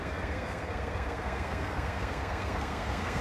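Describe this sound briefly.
Southern electric multiple-unit passenger train passing close by on the track.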